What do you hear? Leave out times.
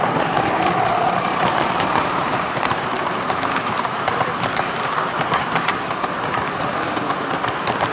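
Model freight train of refrigerator cars rolling along the layout track.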